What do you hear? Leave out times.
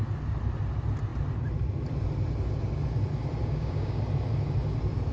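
Steady low rumble in the cabin of a 1981 Toyota Celica GT with the climate control running: the air-conditioning fan blowing over the engine at idle. A couple of faint clicks come as the slider levers are moved.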